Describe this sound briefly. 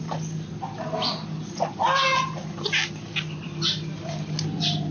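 Scattered short animal calls and high chirps.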